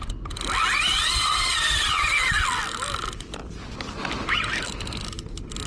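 Spinning fishing reel whirring as line runs off it: a whine that rises and then falls in pitch over about two seconds, with a shorter, fainter whir a few seconds later.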